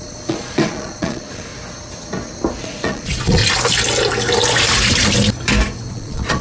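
A kitchen tap running into the sink for about two seconds near the middle, with light clicks of kitchen handling before it and a sharp knock just after it stops.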